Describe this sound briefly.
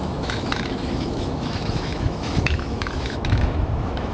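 Aerosol spray can of Dupli-Color primer sealer spraying in a series of short hissing bursts.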